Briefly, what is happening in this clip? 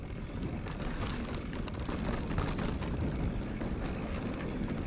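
Full-suspension mountain bike being ridden down a rocky trail: a steady rush of wind and tyre noise with constant rattling clicks and knocks from the bike.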